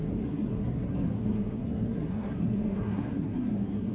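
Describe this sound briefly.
Cabin noise of a Hyundai Rotem-built MTR K-train electric multiple unit running at speed: steady rumble of wheels on rail with a steady low hum.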